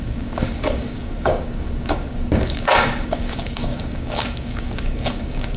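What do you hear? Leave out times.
Homemade glue-based slime from an Elmer's color-changing slime kit being squeezed, stretched and pressed by hand, giving irregular small pops, clicks and crackles.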